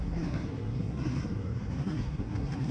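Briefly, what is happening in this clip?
Double-stack intermodal freight train's loaded well cars rolling past close by: a loud, continuous steel-wheel rumble with wheel clacks in a steady, regular rhythm.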